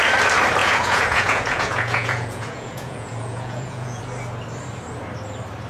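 Audience applause from the stands, dying away over the first two and a half seconds, leaving a low steady hum of background noise.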